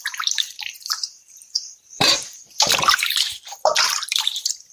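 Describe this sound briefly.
Whole jackfruits being washed by hand in a steel bowl of water: irregular splashing and dripping as the fruits are lifted, rubbed and put back.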